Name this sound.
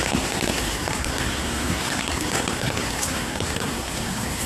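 rain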